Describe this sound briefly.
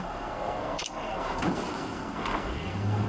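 Sharp metallic clicks and knocks from a nightlatch being worked as the door is closed against the frame, its latch bolt snapping into the strike.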